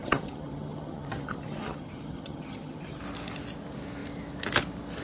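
Small magnetic balls clicking irregularly as a chain of them is pulled apart and pressed back together by hand in a cardboard box.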